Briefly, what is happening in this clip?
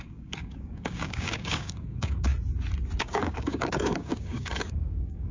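Hands handling a cardboard box and its packaging: repeated scraping, crackling and rustling with short clicks as flaps and wrapped parts are moved and lifted out.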